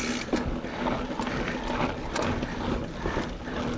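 Mountain bike's rear freehub ratcheting with a steady buzzing click while the rider coasts, over the rattle of tyres rolling across rock.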